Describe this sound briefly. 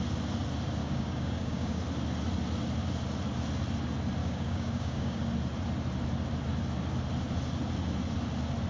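Terex RH170 front shovel mining excavator's engine running steadily with a loud, even drone while the shovel digs into the face and swings.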